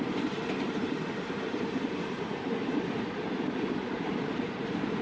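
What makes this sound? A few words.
freight train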